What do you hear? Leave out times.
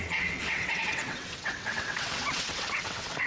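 Animal calls in repeated chattering bouts.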